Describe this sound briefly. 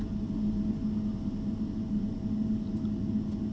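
Steady cabin rumble of a Boeing 777-300ER taxiing, its GE90-115B engines running at taxi power.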